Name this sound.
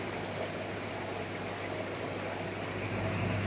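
hum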